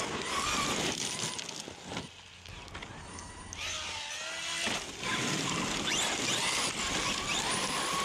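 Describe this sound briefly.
Traxxas XRT 8S electric RC truck running hard: the motor's whine rises and falls with the throttle over the noise of tyres on gravel and dirt, with a few sharp knocks from landings.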